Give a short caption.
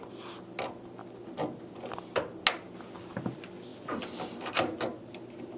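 Metal clicks and clunks of a metal lathe's quick-change gearbox selector levers being pulled out and reset to the gear position for 12 threads per inch.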